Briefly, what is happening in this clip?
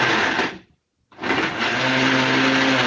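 Glass-jar countertop blender blending ice cubes and chunks of unpeeled apple into a smoothie, run in three bursts.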